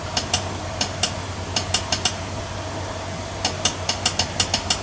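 Computer mouse buttons clicking repeatedly, light sharp clicks, some in quick runs of several a second, as the zoom control of a PTZ camera's on-screen menu is pressed. A faint steady hum lies beneath.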